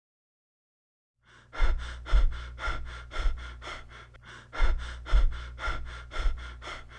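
Biot's breathing: a pause with no breathing for nearly two seconds, then a run of rapid, regular breaths, about two a second. This is the apnea-then-rapid-breathing pattern of a brain insult such as a stroke or encephalitis.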